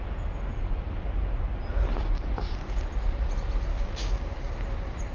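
Steady low rumble of wind buffeting a phone microphone outdoors in snow, with a few soft scattered knocks or crunches.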